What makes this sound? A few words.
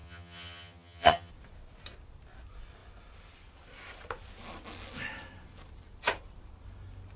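motorcycle wheel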